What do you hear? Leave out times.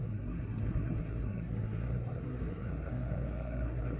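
Tractor engine heard from inside the cab, working under load as it pulls a stuck tractor and disc harrow out with a line.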